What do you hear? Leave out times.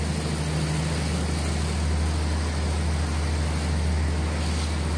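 Diesel train running along the track, heard from an open carriage window: a steady low engine drone under a loud continuous rush of wheels and air.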